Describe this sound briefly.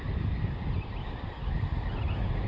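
Wind buffeting the microphone with a loud, gusty low rumble, over surf washing on the beach.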